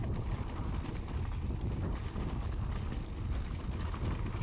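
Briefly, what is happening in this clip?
Mountain bike descending a rough forest trail at speed: steady wind rumble on the handlebar camera's microphone and tyre roar over gravel and dirt, with a few sharp clicks and knocks from the bike over bumps.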